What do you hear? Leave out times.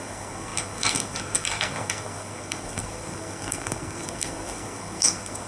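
Small plastic Lego pieces being handled and snapped together by hand: faint scattered clicks.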